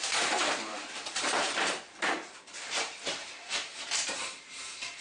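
Cut blocks of expanded polystyrene foam rubbing and squeaking against each other in a series of short scrapes as the pieces are pulled apart and lifted.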